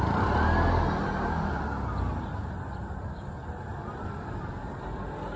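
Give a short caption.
A motor tricycle (keke) drives past.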